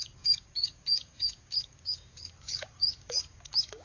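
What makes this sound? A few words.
duckling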